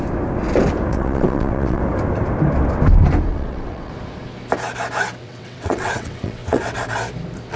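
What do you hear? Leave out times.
Household handling sounds.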